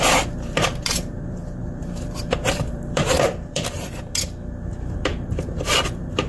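Kitchen knife cutting cooked chicken and onion on a sheet pan, steadied with a fork: irregular sharp taps and clinks of the blade against the pan, a dozen or so spread through.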